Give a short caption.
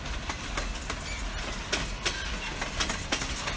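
Freight cars (covered hoppers and boxcars) rolling past on steel wheels: a steady loud rumble with rapid clickety-clack over the rail joints.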